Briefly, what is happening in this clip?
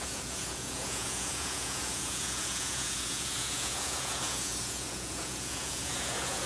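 Kärcher K3 pressure washer spraying a high-pressure water jet against the steel boom of a Caterpillar 307D excavator.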